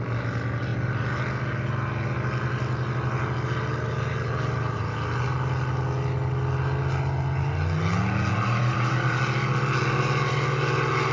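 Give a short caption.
Engines of two racing boats running hard side by side, a loud steady engine note.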